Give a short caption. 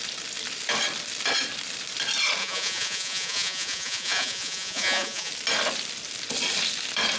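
Diced potatoes sizzling in oil in a skillet, with repeated scrapes and taps of a slotted spatula against the pan as they are turned over.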